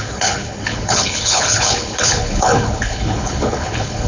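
Whole spices (cinnamon, cloves, cardamom) being stirred with a metal spoon in hot oil in a stainless steel kadai. A faint sizzle runs under a few sharp clicks of the spoon against the pan.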